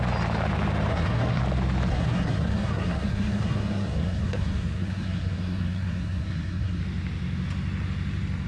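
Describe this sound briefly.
Chevrolet Silverado pickup's engine running as the truck drives and pulls up, with its low pitch shifting.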